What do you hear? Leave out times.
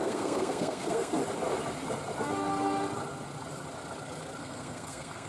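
Passenger train coaches passing close by, wheels clattering loudly over the rails.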